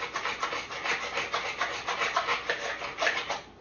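Tempura batter being beaten by hand in a plastic bowl: quick, rhythmic mixing strokes, about six a second, that stop shortly before a single sharp knock near the end.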